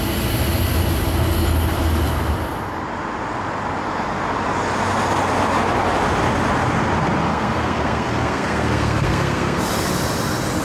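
City traffic noise: a steady low vehicle rumble, then a swelling rush of noise that peaks about halfway through and eases off, as of a vehicle passing close by.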